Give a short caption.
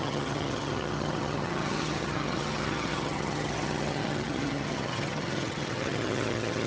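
Pratt & Whitney R-4360 28-cylinder air-cooled radial engine in a modified pulling tractor, running hard under load as it pulls the brake sled: a loud, steady drone that holds its pitch.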